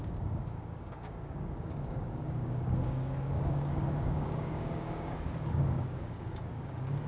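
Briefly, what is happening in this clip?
In-cabin sound of a Subaru WRX driving, its turbocharged flat-four engine running over tyre and road noise.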